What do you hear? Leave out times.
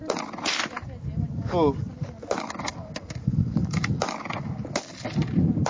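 Semi-automatic pistol shots.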